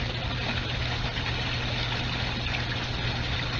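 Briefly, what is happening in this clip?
Water trickling steadily into a backyard koi pond, an even splashing hiss with a low steady hum underneath.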